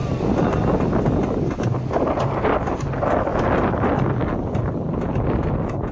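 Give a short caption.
Loud wind buffeting the microphone, a rumbling rush that covers a live darbuka rhythm and singing.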